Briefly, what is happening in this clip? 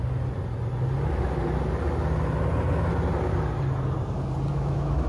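Jeep Wrangler's 4.0-litre inline-six engine running at low revs as it crawls over a rock, growing louder as it comes closer.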